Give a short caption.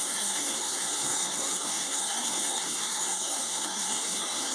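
Small jet engine on a test rig running with a steady high whine.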